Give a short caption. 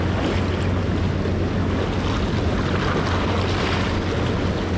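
Ocean surf breaking and washing against a rock jetty, with wind rumbling on the microphone. The wash swells and fades in slow surges.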